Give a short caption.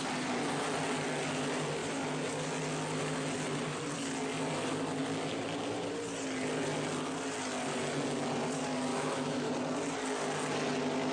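A pack of modified race cars' V8 engines running at speed on the track, a steady dense engine drone whose pitch wavers slightly up and down as the cars go around.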